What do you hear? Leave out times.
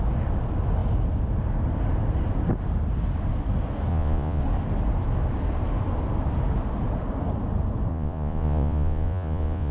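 A car being driven, with a steady low rumble of engine and road noise.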